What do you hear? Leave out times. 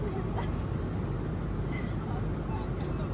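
Steady low jet-engine and airflow noise inside the economy cabin of an Airbus A330-300 airliner in flight.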